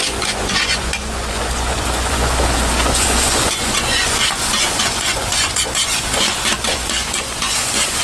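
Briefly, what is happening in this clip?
Egg patty with shredded carrot and cabbage sizzling in oil on a flat steel griddle, while metal spatulas scrape and tap on the griddle as it is cut into pieces.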